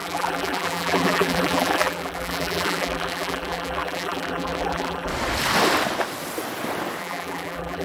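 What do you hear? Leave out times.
Ocean surf.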